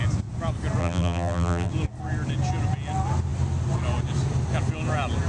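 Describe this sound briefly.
A man's voice talking over a steady low drone of engine noise, typical of race cars running at the track.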